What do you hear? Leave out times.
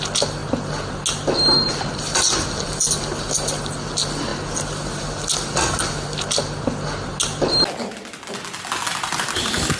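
Baby giant panda suckling at a feeding bottle.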